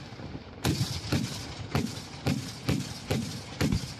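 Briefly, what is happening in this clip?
Daytime aerial fireworks going off.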